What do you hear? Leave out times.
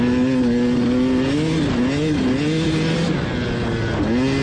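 KTM 150 XC-W two-stroke dirt bike engine under way.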